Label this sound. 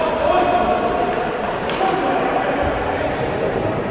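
crowd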